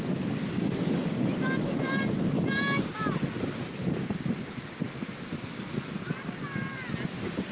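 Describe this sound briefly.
Wind buffeting the microphone in an uneven rumble.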